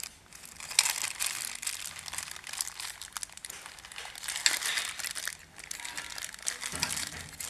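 Black plastic bag crinkling and rustling as it is bunched by hand around a photocell to cover its light sensor, in uneven crackles from about half a second in.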